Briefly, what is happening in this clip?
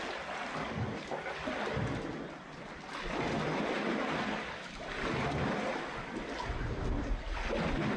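Sea waves washing onto the beach, swelling and ebbing.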